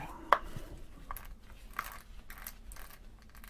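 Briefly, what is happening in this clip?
Gear train in the gearbox of a vintage Fein ASG 658 power tapper turned by hand, giving a run of small irregular clicks and crackles. The owner puts the odd sound down to old grease packed around the gears.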